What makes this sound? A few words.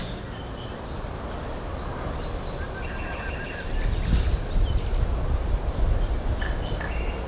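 birds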